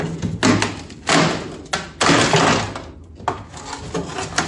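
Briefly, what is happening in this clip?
Frozen sound deadener being pried and scraped off a Datsun 240Z's steel floor pan with a scraper, breaking loose in chunks after a dry-ice and alcohol soak. The result is an irregular run of scrapes, cracks and knocks against the metal.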